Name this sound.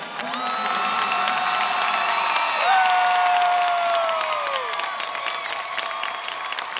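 crowd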